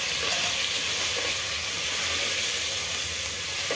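Onion, tomato and spice masala sizzling steadily in hot oil in a metal cooking pot, just after the spice powders have gone in. A short metallic clink at the very start.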